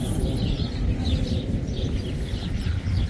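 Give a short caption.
Birds chirping, many short high calls in quick succession, over a steady low rumble as a storm approaches.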